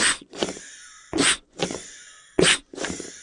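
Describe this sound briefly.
Manual air pump being worked in a steady rhythm.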